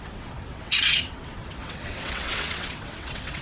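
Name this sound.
cable tie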